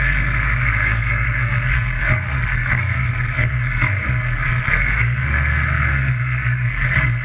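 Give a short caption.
Modlite dirt-track race car's engine idling steadily, heard from inside the cockpit.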